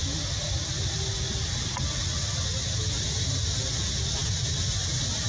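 Steady high-pitched hiss with a thin whine on top and a low rumble underneath. A single sharp click comes about one and a half seconds in.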